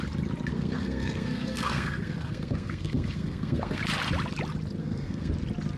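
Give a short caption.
Irregular splashing and trickling water as rabbitfish (samaral) in a fish pen churn the surface at feeding time, over a steady low hum.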